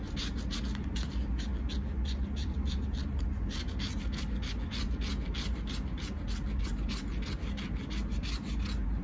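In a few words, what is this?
scratching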